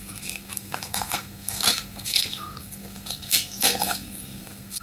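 Protective plastic film being peeled off a SteelSeries Arctis 5 headset's ear cup, crinkling in a run of irregular sharp crackles.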